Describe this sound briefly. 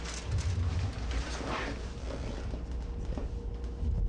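Aluminium foil being folded and crimped by hand, with irregular crinkling and rustling, over a steady low hum.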